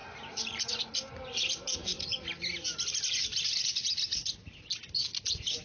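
Pet budgerigars chirping and chattering: a dense, nearly continuous stream of short, high chirps.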